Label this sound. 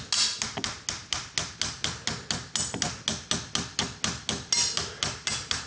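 hammer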